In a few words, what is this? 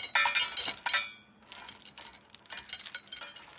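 chain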